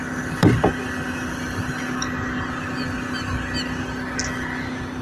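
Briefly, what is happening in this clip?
Seabirds flying overhead calling.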